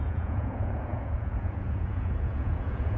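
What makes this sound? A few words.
jet engine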